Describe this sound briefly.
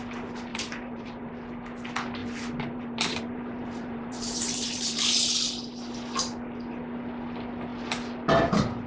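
Rice being washed at a kitchen sink: scattered light clicks and clatter.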